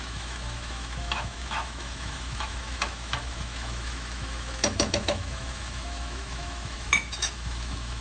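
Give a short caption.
Meat filling with onion and peppers frying and sizzling in a nonstick pan, stirred with a spoon that clicks and scrapes against the pan now and then.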